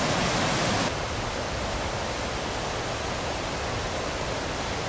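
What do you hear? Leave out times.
Fast-flowing rocky Highland burn rushing over white-water rapids, a loud, steady rush of water.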